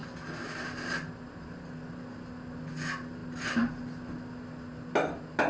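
Hand tool scraping over a wet cement mortar bed while laying floor tiles, a few short rasping strokes, then two sharp knocks near the end, over a steady low hum.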